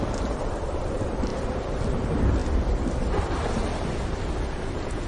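Thunderstorm: thunder rumbling low over steady rain, with the deepest rumble about halfway through.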